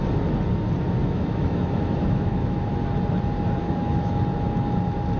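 Airbus A320 cabin noise in flight during the climb: a steady, loud rush of engine and airflow noise, with a thin steady whine that steps slightly lower about one and a half seconds in.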